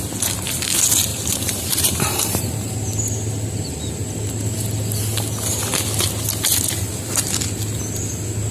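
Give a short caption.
Footsteps crunching over river gravel and cobbles, with irregular clicks of pebbles knocking together over a low steady rumble on the microphone. A faint steady high whine runs underneath.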